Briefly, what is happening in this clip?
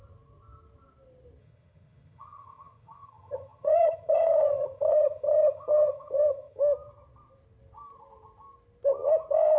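Spotted dove cooing in five bouts of quick repeated coos.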